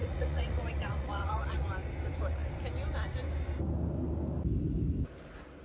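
Steady low drone of a jet airliner's cabin, heard from inside the lavatory, with a woman talking over it. About three and a half seconds in there is a spell of heavier rushing noise, and then the drone cuts off abruptly.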